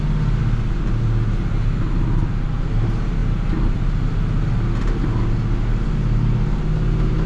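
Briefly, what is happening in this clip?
Mercedes-Benz Unimog's diesel engine running steadily while the truck is driven over an off-road track, heard from inside the cab as a low, even hum, with a few faint knocks.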